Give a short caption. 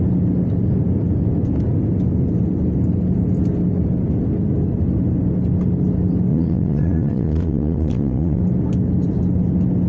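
Jet airliner cabin noise beside the engine during descent: a steady, dense rush of engine and airflow noise with a low steady hum.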